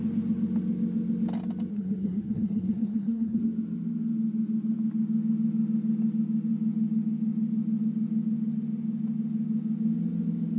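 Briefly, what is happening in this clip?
Clicks and key sounds.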